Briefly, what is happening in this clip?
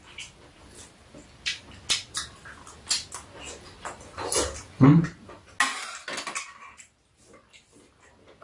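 Metal chopsticks and spoons clicking and scraping against bowls and plastic food containers during a meal, with mouth sounds of eating.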